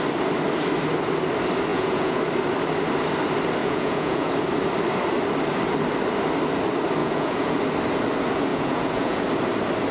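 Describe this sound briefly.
R62A subway car running steadily through the tunnel, heard from inside the car: an even rumble of wheels and car body, with a thin high whine above it.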